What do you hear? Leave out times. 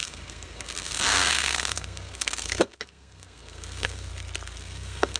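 A car tyre rolls slowly over small objects on asphalt, crushing them, with a low rumble and scattered sharp cracks as hard lollipops break.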